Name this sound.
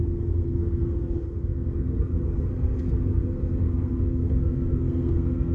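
motor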